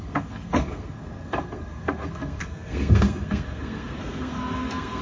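Clicks and knocks of power cords being plugged into a Bitmain Antminer L7 ASIC miner, with a heavier thud about three seconds in. About four seconds in, a steady whine and low hum start as the miner powers up, still quiet at start-up.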